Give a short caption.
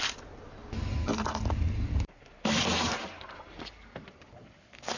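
A car tyre rolling onto and crushing a run of different objects in quick succession, among them a juice carton, a tray of eggs and a plastic toy truck. The sound comes as a string of separate crunching and cracking bursts with quieter gaps between them.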